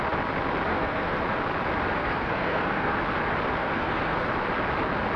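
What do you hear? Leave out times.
Onboard camera sound of an FPV aircraft in flight: a steady rush of wind over the microphone mixed with the steady whine of its motor and propeller.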